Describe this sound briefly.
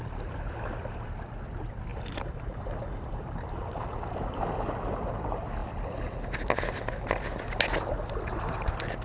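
Steady low rumble of wind on the microphone, with water moving against the rocks.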